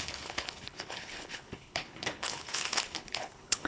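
Thin plastic pouch crinkling and rustling in the hands as items are taken out of it, in irregular short crackles.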